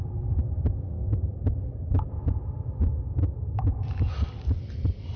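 Loud, low throbbing rumble with scattered sharp clicks; a hiss comes in about two-thirds of the way through.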